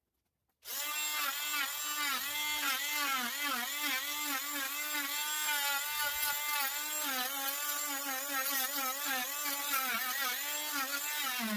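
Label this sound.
oscillating multi-tool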